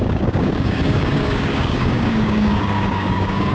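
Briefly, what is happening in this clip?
Stinger dirt-track race car's engine running hard, heard from inside the cockpit over heavy road and wind noise.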